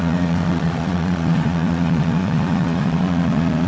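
Mack Granite dump truck's diesel engine running steadily as the loaded truck pulls away up a steep grade in a low gear, with an even drone and no revving.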